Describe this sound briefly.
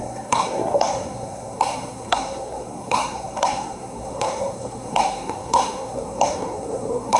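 Frescobol rally.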